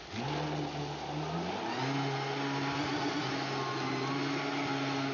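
A marine engine revs up in two steps, about half a second and two seconds in, then runs steady, pulling on a tow line to drag a grounded boat off a mud bank.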